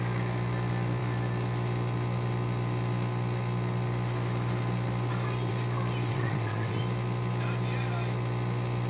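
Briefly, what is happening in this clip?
Steady, unchanging low hum of an aquarium air pump driving a sponge filter, with a faint fizzy crackle above it.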